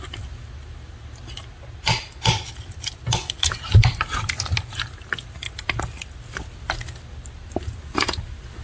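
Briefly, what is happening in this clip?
A plastic spoon stirring and turning chicken feet in a slow cooker's crock: scattered wet squelches and short clicks of the spoon against the crock.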